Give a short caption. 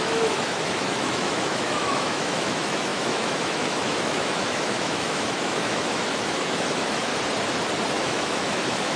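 A steady, even hiss that stays unchanged throughout.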